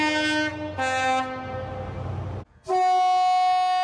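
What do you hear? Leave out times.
British train horns sounding in a quick series of separate blasts, short toots and long held notes, many stepping between two tones, cut one after another. A lower rumble of a passing train runs under the last few blasts.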